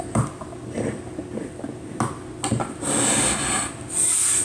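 Small mechanical clicks from the controls of a SEMFlex Oto 3.5B twin-lens reflex camera as it is worked by hand, three sharp clicks in all. Near the end come two brief rubbing swishes as the camera is handled and turned.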